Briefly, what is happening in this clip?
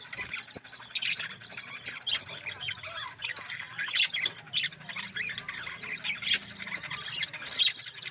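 Budgerigars chattering: a steady stream of short chirps and squawks from several birds.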